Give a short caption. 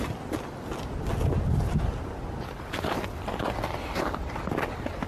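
Footsteps of winter boots on trampled snow at a walking pace.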